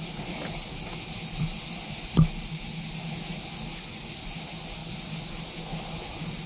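Crickets chirring steadily in a high-pitched drone, with a single sharp click about two seconds in.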